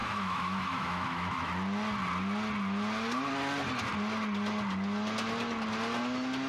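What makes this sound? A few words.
drift car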